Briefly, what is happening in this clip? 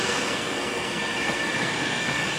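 Class 390 Pendolino electric train pulling out, its carriages rolling past with steady running noise and a few high steady tones.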